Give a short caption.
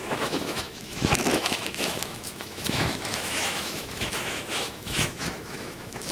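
Close-up rubbing, scratching and crackling as an ear is gently cleaned against a binaural microphone.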